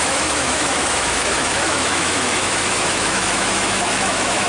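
Heavy rain pouring down on a flooded road, a loud steady hiss of water. A vehicle engine runs low beneath it through the middle stretch.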